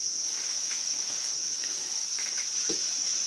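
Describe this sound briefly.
Steady, high-pitched chirring chorus of night insects. Under it are scattered light clicks and scrapes as a wooden stick works thick ugali in a metal pot over a wood fire.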